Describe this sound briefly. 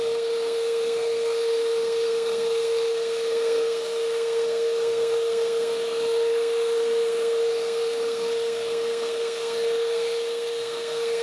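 AFBEST cordless handheld vacuum cleaner running loud and steady with a high motor whine while it sucks up crumbs.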